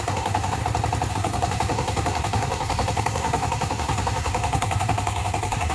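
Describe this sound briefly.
Diesel engine of a mini crawler tractor running steadily with a rapid, even chugging beat while it drives the backhoe arm's hydraulics.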